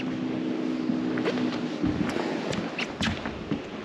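Scattered light clicks and knocks of someone moving about on a fibreglass deck boat, the loudest about three seconds in, over a faint steady hum during the first two seconds.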